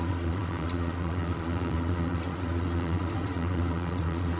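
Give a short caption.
A steady low hum with a few faint steady tones in it, like a running motor, carries on without change.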